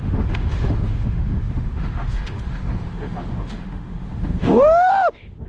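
Wind buffeting the microphone over the low rumble of the boat's engine. About four and a half seconds in, a man gives one loud, drawn-out shout.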